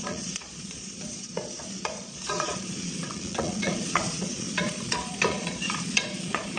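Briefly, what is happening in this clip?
Sliced onions and green chilies sizzling in a little oil in a non-stick pot.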